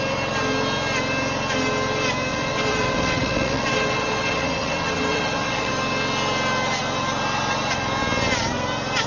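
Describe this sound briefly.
Electric hand planer shaving a log, with the steady running of the portable gasoline generator that powers it underneath.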